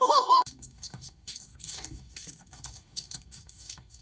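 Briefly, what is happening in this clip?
A kitten's paws and claws tap and skitter on a wooden tabletop in quick, irregular clicks over a low rumble.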